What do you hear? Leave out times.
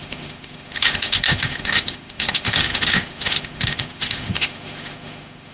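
Plastic LEGO bricks clicking and clattering as the roof plates of a brick-built model vehicle are handled, lifted and pressed back on. The sound comes in clusters of rapid small clicks with quieter gaps between them.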